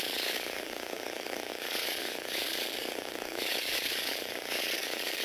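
Small electric motors driving the plastic gear train and rubber-link tracks of a motorized Lego Technic crawler, whirring and clattering in five short bursts of about half a second each, with brief pauses between.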